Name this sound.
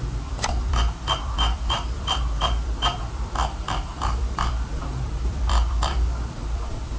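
computer mouse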